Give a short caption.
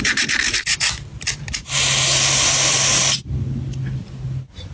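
Emery cloth scraping a spark plug's electrode in quick strokes.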